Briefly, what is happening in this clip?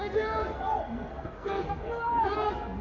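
Players and spectators shouting across an open football pitch during play.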